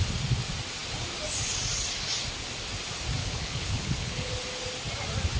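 Steady, loud roar of Katiki waterfall, swollen by heavy rains and falling with great force, with irregular low rumbling under the rush and a brief brighter hiss about one and a half seconds in.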